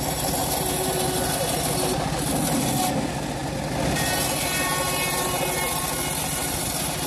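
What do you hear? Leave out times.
Homemade bandsaw mill running steadily as its band blade rips a wooden board lengthwise. The machine noise swells briefly a few times as the board is worked through the cut.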